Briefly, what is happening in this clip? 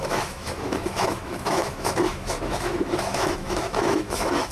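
Close-miked biting and chewing of soft, powdery shaved foam ice blocks.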